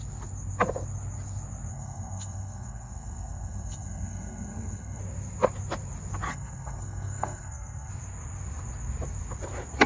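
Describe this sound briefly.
Steady high-pitched insect chorus, a continuous cricket-like trill, with a handful of sharp clicks and snaps as peppers are cut and picked.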